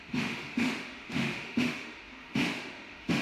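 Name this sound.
drum and bugle corps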